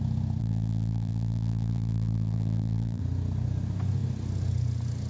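Porsche 924's four-cylinder engine idling steadily, its exhaust giving a low, even note at the tailpipe.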